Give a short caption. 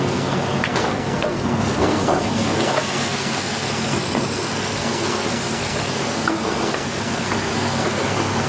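Kimchi stir-frying in hot oil in a large industrial wok: a steady sizzle with a wooden paddle stirring and scraping.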